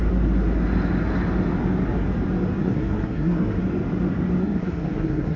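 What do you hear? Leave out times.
Steady vehicle engine rumble with a constant low hum.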